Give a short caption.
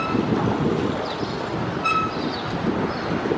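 Boeing 737-800's CFM56-7B jet engines rumbling as the airliner rolls along the runway after landing.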